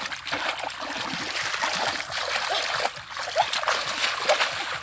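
Hands splashing and churning shallow muddy water and mud, groping for eels and fish, a run of irregular wet splashes and sloshes.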